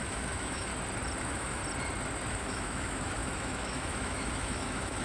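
Crickets trilling in a steady high pulsing chorus, with a short higher chirp repeating roughly once a second, over a faint low background hiss.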